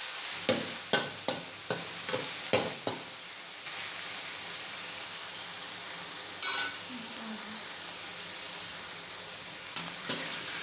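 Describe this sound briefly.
Chopped pork sizzling steadily in a hot wok while a spatula stirs it, scraping and clacking against the pan in irregular runs of quick strokes.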